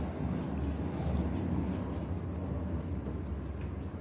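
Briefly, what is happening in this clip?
Soft, faint dabbing and squishing of a silicone pastry brush spreading oil over raw börek dough, over a steady low hum.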